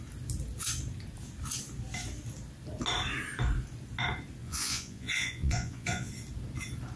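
Chopsticks clicking and scraping against a stoneware bowl while picking up the last noodles: a dozen or so faint, irregular clicks.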